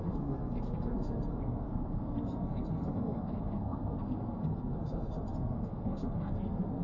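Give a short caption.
Steady road and tyre noise of a car at highway speed, heard from inside the cabin.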